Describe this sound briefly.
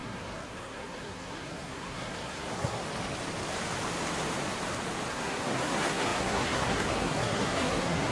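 Recorded ocean waves.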